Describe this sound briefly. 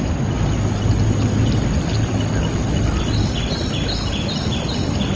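River water flowing along the bank, heard as a low, steady rush.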